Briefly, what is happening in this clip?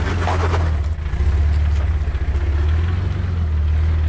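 Jeep Wrangler's engine running low and steady while crawling over rock, its rumble swelling and easing with the throttle.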